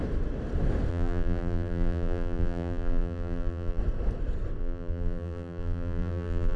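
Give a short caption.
Wind buffeting the rider's microphone at road speed on a SYM VF3i 185 scooter, with the scooter's single-cylinder engine running steadily under the rush.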